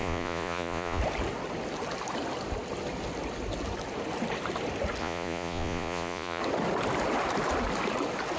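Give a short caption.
Sea waves washing onto the shore.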